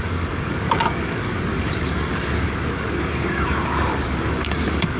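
Insects trilling steadily in one high, even tone, with three sharp taps, one about half a second in and two close together near the end.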